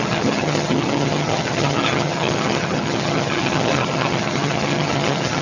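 QX-608 brush-roller taro peeling and washing machine running: taro tumbling against its six rotating brush rollers with water, a steady churning noise with many small knocks, partway through a peeling cycle.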